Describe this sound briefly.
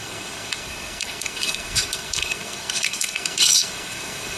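Small clinks, taps and scrapes of metal and wood as a flintlock pistol is loaded by hand.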